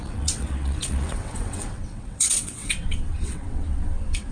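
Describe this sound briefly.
Cooked crayfish shells being cracked and peeled by hand.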